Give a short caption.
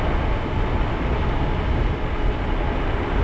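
Lyric Graffiti electric bike cruising at around 30 mph: wind rushing over the microphone and tyre noise, with a steady electric-motor whine.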